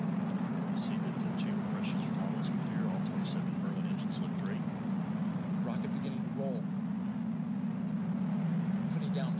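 Falcon Heavy rocket's 27 Merlin engines firing during ascent, a steady, loud, low rumble with no break.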